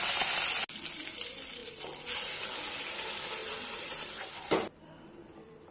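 Curry leaves sizzling and spluttering in hot oil for a tempering, then ground coriander chutney hissing as it is poured into the hot oil. The sizzle breaks off briefly about a second in and stops suddenly a little past four and a half seconds in.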